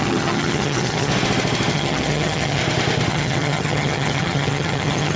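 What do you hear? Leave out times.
Tecumseh HH100 10 hp single-cylinder engine running on a newly fitted aftermarket carburetor, its mixture screw just turned out one turn.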